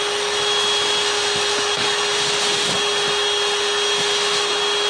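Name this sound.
air pump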